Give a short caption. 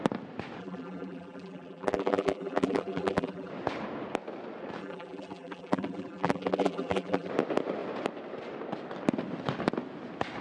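Aerial fireworks display: a continuous run of shell bursts and sharp bangs over a steady crackle, the reports coming in thicker volleys several times.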